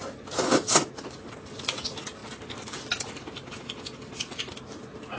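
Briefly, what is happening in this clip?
Close-up eating sounds: crisp lettuce-leaf wraps being bitten and chewed, a string of small wet crunches and mouth clicks.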